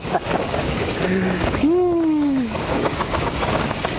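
Strong wind buffeting the microphone, a loud steady rush with crackling gusts. About one and a half seconds in comes one brief falling voice-like call.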